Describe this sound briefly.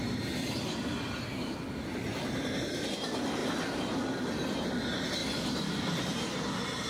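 Freight cars of two passing trains rolling by: double-stack intermodal well cars on the near track and autorack cars on the far track. There is a steady, loud rumble of steel wheels on rail, with thin, wavering high squeals from the wheels.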